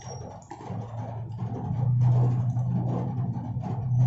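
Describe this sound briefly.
Eating sounds: crispy Jollibee fried chicken being pulled apart by hand and plastic utensils clicking and scraping in a paperboard food box, a string of small crisp clicks. A low hum swells and fades a few times underneath.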